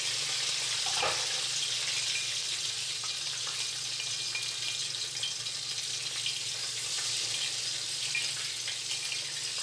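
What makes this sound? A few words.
frying oil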